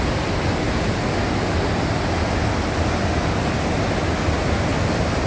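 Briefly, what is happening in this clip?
A mountain river rushing over rocks and a small weir: a steady rush of water.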